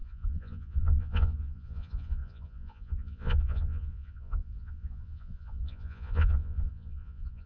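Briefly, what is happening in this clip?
Underwater ambience picked up by a diving camera. A low steady rumble of water movement runs throughout, with a faint steady hum.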